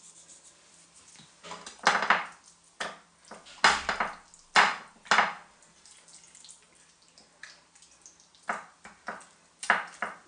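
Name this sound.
fish handling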